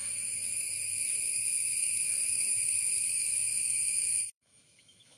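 A steady, high-pitched insect trill that grows louder, then cuts off abruptly about four seconds in. A much fainter steady trill follows.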